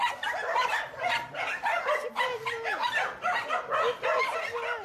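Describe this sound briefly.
Many shelter dogs in wire kennel pens barking and yipping at once, in a continuous din of overlapping calls.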